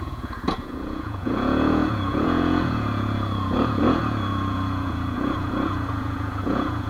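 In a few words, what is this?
dirt bike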